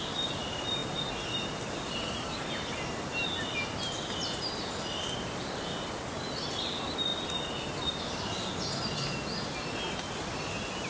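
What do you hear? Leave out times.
Birds chirping and twittering in short, varied phrases over a steady outdoor background hiss.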